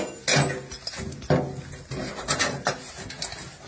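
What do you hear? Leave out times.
Irregular metallic clanks and knocks as a steel wheelbarrow is handled and its wheel taken off and refitted in a hurry, with scuffling on dirt.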